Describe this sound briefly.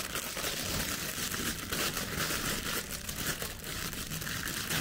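Thin clear plastic bag crinkling and tearing as it is pulled open by hand: a string of faint, irregular rustles and crackles.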